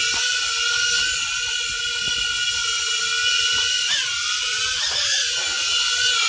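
Holyton HS330 mini quadcopter's motors and propellers whining steadily as it hovers, the pitch briefly dipping and recovering twice a little past the middle.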